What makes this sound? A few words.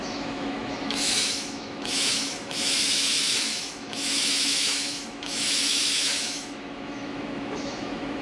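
plasma torch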